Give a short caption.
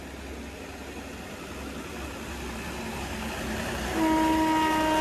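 Indian Railways passenger train running.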